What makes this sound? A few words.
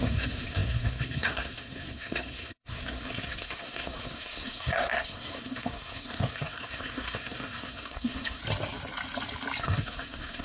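water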